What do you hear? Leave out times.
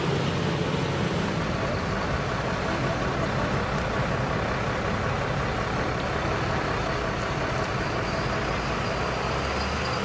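Fire trucks' diesel engines running steadily, mixed with the rush of a fire hose.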